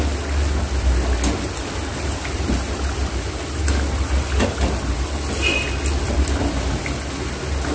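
Samosas deep-frying in hot oil: a steady sizzle and fine bubbling, with a low hum underneath and a few faint clicks. The samosas are fried on a low flame so that the onion filling cooks through.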